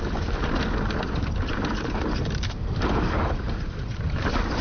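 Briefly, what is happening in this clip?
Mountain bike descending a rough dirt singletrack without its chain: tyres rolling and crunching over dirt, with scattered knocks and rattles from the bike and low wind buffeting on the handlebar camera's microphone. Tall grass brushes against the bike along the trail edge.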